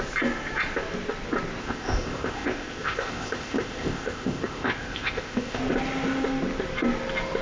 Am Schokoladenmuseum, Köln - exhibition room
tiny sound installation at the exhibition room
(Sony PCM D50, Primo EM172)
Köln, Germany, 17 July 2017